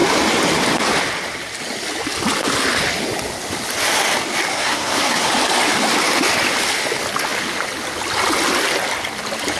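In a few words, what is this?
waves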